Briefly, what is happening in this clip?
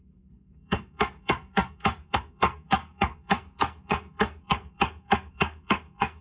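Rubber mallet rapidly tapping a seized, corroded outboard propeller to knock it loose from the shaft.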